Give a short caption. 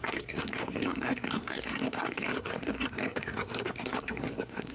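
Close-miked chewing of spicy Chinese bibimbap, a saucy fried rice with squid, webfoot octopus, mushroom and onion, eaten by the spoonful.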